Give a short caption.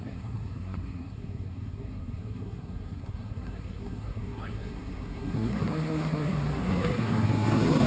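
Off-road Jeep engines idling.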